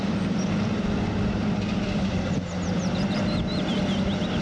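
Wheel loader's diesel engine running steadily as the loader pushes snow with a V-shaped plow blade.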